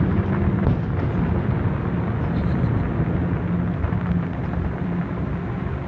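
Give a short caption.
Distant fireworks display.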